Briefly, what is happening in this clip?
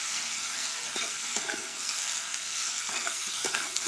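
Vegetables sizzling in hot oil in a kadai while a wooden spatula stirs and scrapes them against the pan.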